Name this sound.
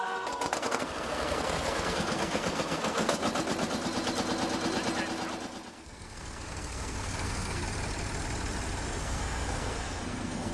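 tractor engine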